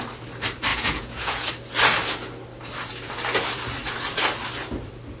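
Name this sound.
artificial flowers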